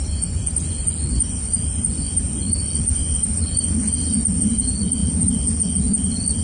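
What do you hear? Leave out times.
Night insects.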